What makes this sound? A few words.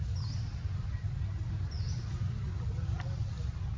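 animal chirp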